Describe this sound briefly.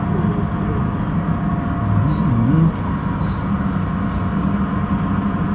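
Steady low machinery hum with a faint steady tone running through it, under faint background voices.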